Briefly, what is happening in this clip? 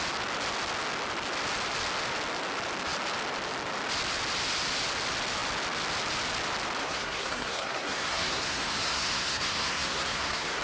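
Loud rush of freefall wind buffeting the camera microphone during a skydive.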